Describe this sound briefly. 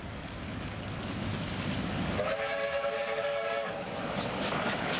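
Victorian Railways R class steam locomotive R707 passing.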